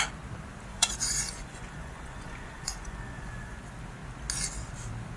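A fork scraping and clinking against a plate as food is scooped up: about half a dozen brief, faint scrapes, the longest about half a second in.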